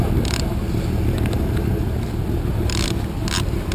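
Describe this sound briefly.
Ratchet clicks from a sailboat electric winch's opened-up gear and pawl assembly as it is turned by hand during greasing.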